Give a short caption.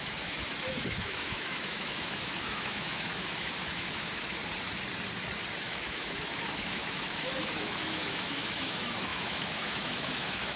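Water-play structure pouring and spraying water into a shallow splash pool.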